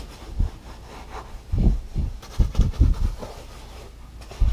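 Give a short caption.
Foam sponge rubbing leather conditioner into a motorcycle seat in irregular scrubbing strokes.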